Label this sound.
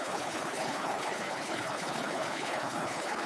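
stream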